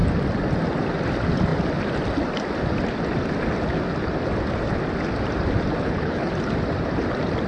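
Creek current flowing steadily, a continuous rush of running water.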